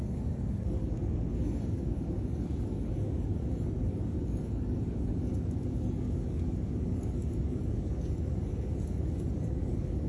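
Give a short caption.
Cabin noise of an airliner in flight: the steady low rumble of engines and airflow, with a faint steady hum in it.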